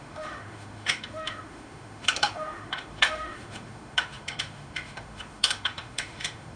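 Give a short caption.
Irregular metallic clinks and taps of a hand wrench on the fittings of a Willys 4-134 engine as the breather line is worked loose.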